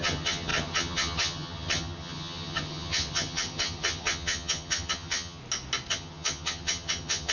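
Flat steel bar tapping quickly and repeatedly on a tinplate biscuit-tin lid, about five light metallic blows a second, to hammer down a metal strip set into the lid for the coin slot. The blows thin out for about a second and a half near the two-second mark.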